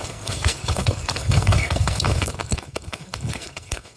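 Footsteps going down concrete steps: a run of irregular sharp taps and scuffs, with a low rumble in the middle.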